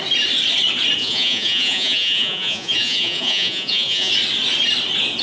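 Many budgerigars chattering and chirping together, a steady dense twittering of overlapping high calls.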